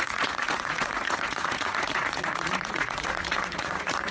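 A crowd applauding steadily, with a man's voice faintly beneath it in the second half.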